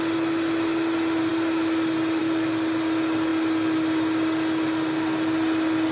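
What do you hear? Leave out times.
Vitamix high-speed blender running on a thick cashew-and-vegetable sauce.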